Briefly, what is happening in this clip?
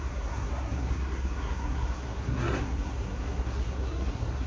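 Tour boat's engine running with a steady low drone.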